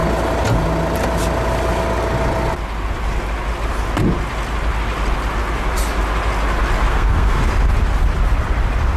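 Volkswagen Caravelle T6's 2.0 TDI diesel idling with a steady low rumble. The hood release lever clicks about half a second in, and a door thuds shut about four seconds in.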